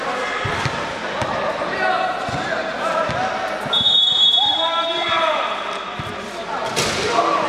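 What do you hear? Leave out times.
A basketball is dribbled and bounced on an indoor sports-court floor, with repeated knocks all through, over the players' voices calling out.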